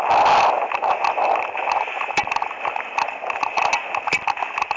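Running footsteps on a gravel track with irregular clicks of trekking-pole tips, over rustling and wind rush on a body-worn camera's microphone that is loudest in the first second.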